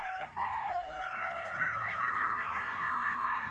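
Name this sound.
siren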